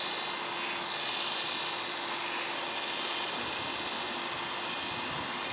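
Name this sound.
hair clippers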